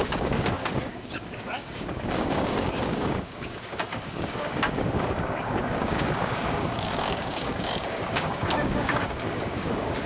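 Wind buffeting the microphone over a running boat engine, with water splashing and sloshing against the hull; the splashing grows brighter and hissier about seven seconds in.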